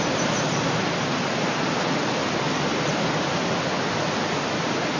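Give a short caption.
The Loup river in flood: a steady rush of fast-flowing floodwater over its banks.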